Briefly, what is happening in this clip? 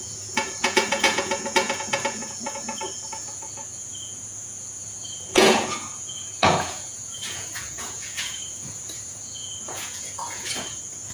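A metal spoon clinks against a steel pan of ganache in a quick run of small ringing taps.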